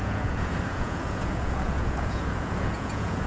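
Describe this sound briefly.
Steady loud outdoor background rumble and hiss, with no distinct events.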